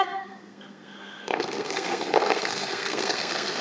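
A brief voice at the very start, then water pouring from a plastic cup into a tarpaulin storage box: a steady splashing stream that begins about one and a half seconds in.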